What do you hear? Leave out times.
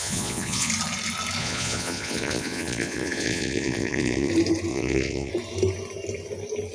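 Hot water poured in a thin stream into a vacuum flask.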